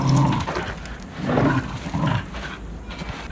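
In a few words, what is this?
dog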